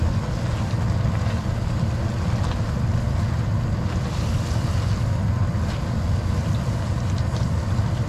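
Steady hiss of a creamy sauce simmering in a frying pan, with small scrapes and clicks of a plastic spatula as spaghetti and shrimp are stirred through it.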